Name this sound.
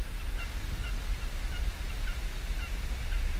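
bird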